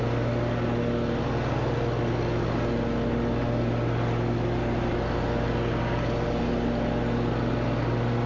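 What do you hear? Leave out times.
Engine of a Snapper Pro walk-behind commercial lawn mower starting up and running steadily.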